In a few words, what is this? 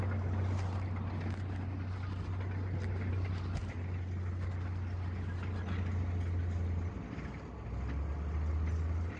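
heavy machinery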